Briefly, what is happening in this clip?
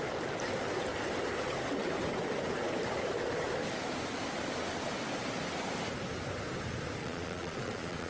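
Steady rush of flowing stream water, swollen with floodwater.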